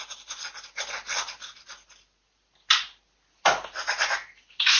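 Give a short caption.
Drawing strokes rubbing and scratching across paper, quiet, in long runs broken by short pauses.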